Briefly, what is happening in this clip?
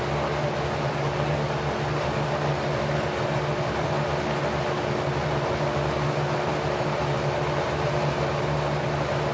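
Packard 99319 single-speed 1/5 hp motor spinning a 20-inch, four-blade, 27° pitch LAU propeller at 1050 rpm. It makes a steady rush of moving air with a constant motor hum that never changes.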